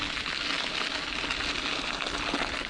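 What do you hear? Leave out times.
Tyres rolling over a gravel and dirt path: a steady crunching hiss with scattered small clicks.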